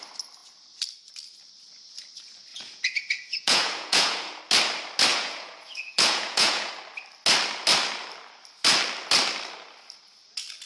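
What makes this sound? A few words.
handgun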